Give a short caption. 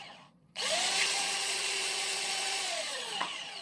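JCB belt sander running in four separate stretches, its motor whine sagging briefly in pitch a few times as wood is pressed against the belt. After each stretch the motor winds down with a falling pitch.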